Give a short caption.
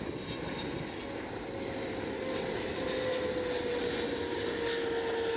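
Boeing 777-300ER's twin GE90 turbofan engines on final approach to land.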